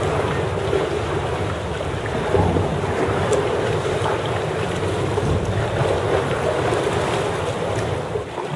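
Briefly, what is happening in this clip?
Sea water sloshing and lapping around inflatable canoes and paddles, with wind buffeting the microphone: a steady, noisy wash.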